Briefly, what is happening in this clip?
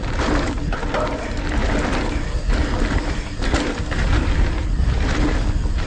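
Mountain bike descending a dirt trail at speed: wind rushing over the bike-mounted camera's microphone as a steady low rumble, with the tyres rolling on dirt and frequent sharp clicks and rattles from the bike jolting over bumps.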